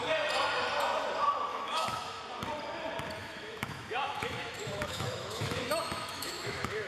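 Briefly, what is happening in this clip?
Basketball bouncing on a hardwood gym floor with many short thuds, mixed with players' voices, all echoing in a large gym.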